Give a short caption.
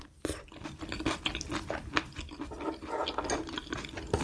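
Close-miked eating sounds: wet, sticky chewing of spicy stir-fried small octopus in thick sauce, with many small mouth clicks and a few short pauses.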